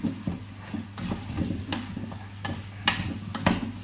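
A utensil stirring chicken pieces and potatoes in the metal bowl of a Cookeo multicooker, with several irregular scrapes and knocks against the pot over a light sizzle of the food browning.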